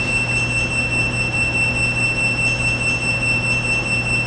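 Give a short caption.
Steady high-pitched tone from the FPV quadcopter's onboard buzzer, which sounds while the drone waits for its radio link, over a low steady hum.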